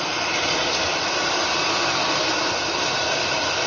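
BWD5-40 stainless steel variable-speed booster pump running steadily under load at about a kilowatt, holding 4 bar, with its motor whine and the water rushing through its pipework.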